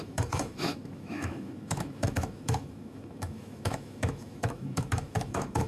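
Typing on a computer keyboard: faint, quick, irregular keystroke clicks as text is entered into a form.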